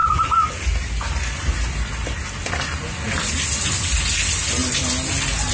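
Caged zebra dove (perkutut) calling: a short run of quick whistled cooing notes just after the start. About halfway through, a steady high hiss comes in and stays.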